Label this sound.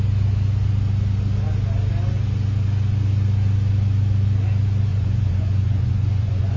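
boat engine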